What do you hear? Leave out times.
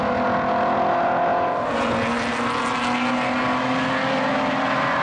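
Historic racing cars accelerating away one after another, several engines running at once, their pitch climbing and dropping back at gear changes.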